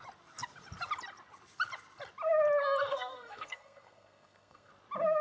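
African wild dogs calling during a territorial encounter: a scatter of short, high chirps and yelps, then two drawn-out whining calls that fall slightly in pitch, one about two and a half seconds in and a shorter one near the end.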